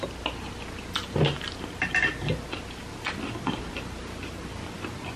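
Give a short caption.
A person chewing a mouthful of sauced oysters close to the microphone.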